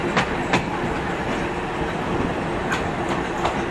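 Passenger train carriage rolling slowly along the track, with a steady running rumble. Its wheels click sharply over rail joints: a pair of clicks shortly after the start, then a quick run of four near the end. Heard from an open carriage window.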